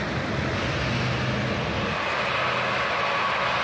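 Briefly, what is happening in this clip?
A minivan driving slowly through standing water on a flooded road, its tyres hissing and splashing on the wet pavement over a low engine hum.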